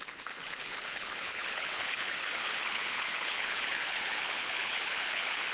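Crowd applause: a few separate claps at first, swelling within a second or so into steady clapping from many hands.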